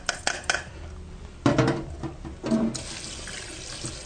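A mesh strainer knocks against a stainless steel bowl several times as washed sushi rice is tipped back in. Then a kitchen tap runs water into the bowl of rice from about three seconds in, a steady splashing hiss for rinsing the rice again.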